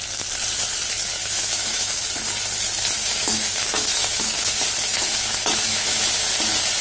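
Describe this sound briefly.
Chopped onions sizzling in hot mustard oil in a metal kadai.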